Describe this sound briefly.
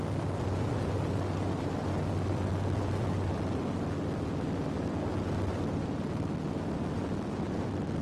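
Aircraft engine running steadily with a rush of wind, heard from on board.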